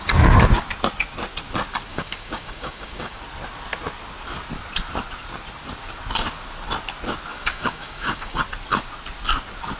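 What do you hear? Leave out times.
Close-up eating of a raw cucumber.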